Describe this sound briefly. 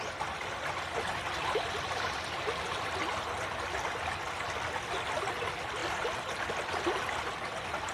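Steady running water of a stream, an even rushing with small trickling ticks throughout.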